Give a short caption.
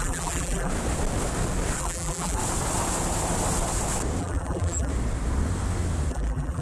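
Motorcycle ridden at speed: loud wind rush over the microphone with the engine running underneath.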